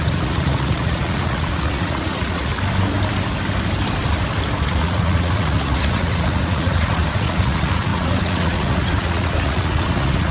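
Water from the Medici Fountain spilling over its stepped stone basin into the pond, a steady trickling and splashing.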